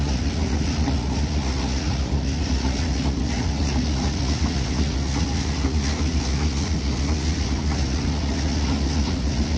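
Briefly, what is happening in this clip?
Borewell drilling rig's engine running with a steady low drone, while water gushes and sprays out of the newly drilled borehole under strong pressure with a continuous hiss and splash.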